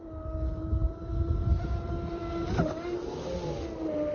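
Hobbyking Hydro Pro Inception RC boat's brushless motor on 6S whining steadily at full throttle. The pitch wobbles briefly about three seconds in and drops slightly near the end.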